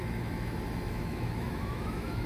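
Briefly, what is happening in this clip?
Steady low background rumble with no clear single source.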